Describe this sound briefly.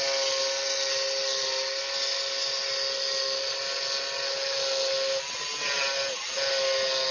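A corded jigsaw running steadily as it cuts a curve through a thick pine tabletop, with a fizzing cutting hiss over the motor's whine; its pitch sags briefly a few times under load.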